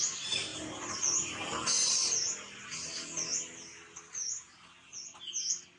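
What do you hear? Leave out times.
Small birds chirping, many short high-pitched calls repeated quickly.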